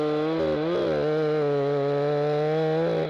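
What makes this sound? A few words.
chainsaw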